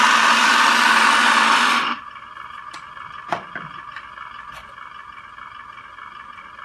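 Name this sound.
RC tank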